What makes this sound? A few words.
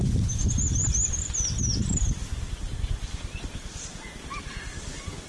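bird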